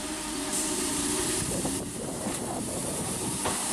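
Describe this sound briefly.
Class 313 electric multiple unit pulling away, with steady low tones from its motors under irregular clicking and clattering of wheels over rail joints and points.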